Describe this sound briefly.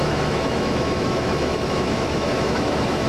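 Fellows gear shaper running while cutting a gear under flowing cutting oil: a steady mechanical noise with a few constant tones.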